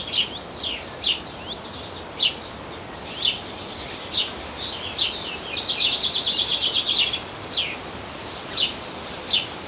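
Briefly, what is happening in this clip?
Birds singing over a steady background hiss.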